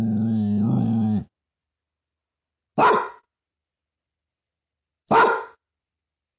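A dog growling low and steadily for about two seconds, then giving two single barks about two seconds apart, an alert set off by the question of who is at the door.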